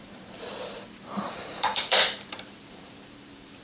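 Plastic push-pin fasteners of an Intel-style CPU cooler being forced into a warped motherboard: a few sharp clicks about two seconds in, the last the loudest, with a short breathy hiss before them. The pins go in stiffly and latch badly because the board is bent.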